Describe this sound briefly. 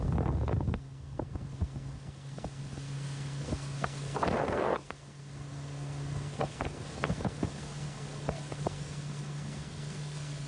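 A motorboat's engine running steadily at low speed, with wind gusting on the microphone and water splashing along the hull.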